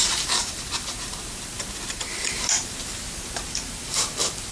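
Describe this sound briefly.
Handling noise from a foam model airplane's parts being fitted together by hand, as the rudder is trial-fitted to the fuselage.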